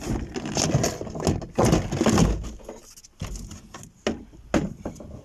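2008 Nissan Qashqai plastic door card being lifted and pulled off the door: irregular scraping and rubbing of the panel, with a few sharp clicks in the second half.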